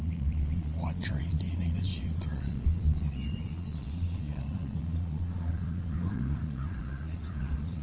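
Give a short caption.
Outdoor woodland ambience: a low rumble of wind on the microphone, with small birds chirping and whistling now and then.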